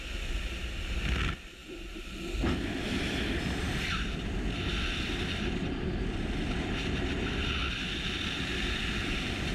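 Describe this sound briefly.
Steady drone of the jump plane's engines inside the cabin.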